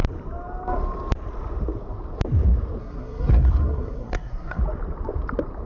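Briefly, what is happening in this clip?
Water churned by a freestyle swimmer, heard underwater.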